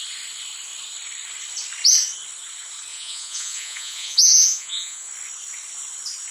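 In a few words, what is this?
bird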